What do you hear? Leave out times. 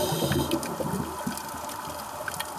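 A diver's scuba regulator underwater.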